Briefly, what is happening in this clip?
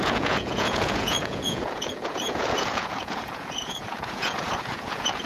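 Wind buffeting the microphone over the steady rumble of a moving rail car.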